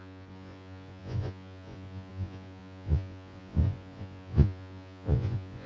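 Kitten playing on a sofa: a few soft, scattered taps and thumps as it bats and pounces at a strap, the loudest about four and a half seconds in.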